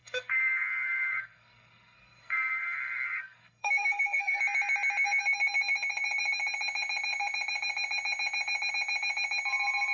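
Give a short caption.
Weather alert radios going off for an Emergency Alert System warning: two short warbling bursts of the SAME data header.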